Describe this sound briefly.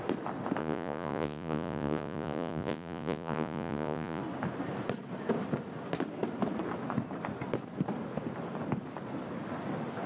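Aerial firework shells bursting overhead.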